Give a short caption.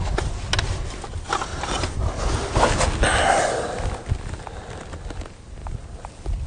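Low whispering and rustling of clothing and gear as a spotting scope on a tripod is set up, with short clicks of handling and a steady low wind rumble on the microphone.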